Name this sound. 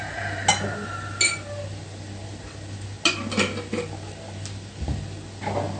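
rooster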